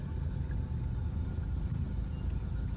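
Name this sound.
car engine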